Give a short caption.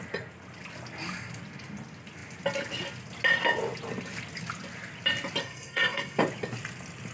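Water from a hose splashing as a boy washes his face, a handful of short sharp splashes spread through a faint background.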